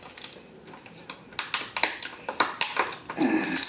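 Plastic drink-cup lid clicking and crackling under the fingers as a straw is worked into a lid that has no straw hole.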